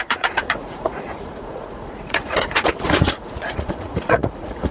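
Ratchet wrench clicking rapidly as a floor bolt in a bus's passenger area is turned, then metal clanks and a heavier thud as a loose steel grab pole is lifted, followed by scattered knocks and steps on the floor.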